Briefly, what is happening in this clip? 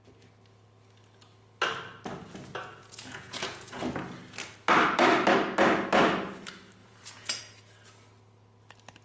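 Scattered knocks and clatter of hand work on a wooden chair frame.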